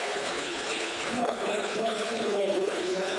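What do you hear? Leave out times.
Electric 2WD modified-class R/C stadium trucks racing on an indoor dirt track: a steady noise of the trucks echoing in the large hall.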